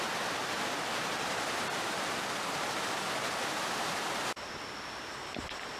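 Steady rush of a rocky mountain stream. About four and a half seconds in it cuts off abruptly to a quieter background with a few footsteps knocking on a rocky trail.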